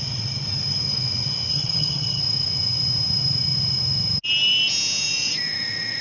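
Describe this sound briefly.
A steady, high-pitched insect chorus in the undergrowth.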